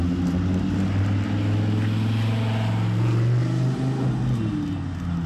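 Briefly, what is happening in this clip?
Lamborghini Huracán EVO's V10 engine accelerating at low speed.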